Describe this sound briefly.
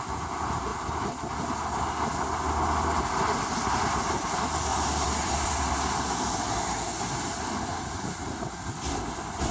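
Continuous street traffic noise: a steady rumble of vehicles that swells as one passes.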